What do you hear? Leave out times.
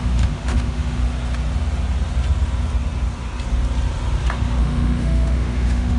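Steady low machine hum: one unchanging droning tone over a deeper rumble, with a few sharp clicks and taps.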